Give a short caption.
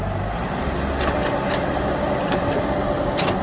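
Heavy diesel engine of earth-moving machinery running steadily.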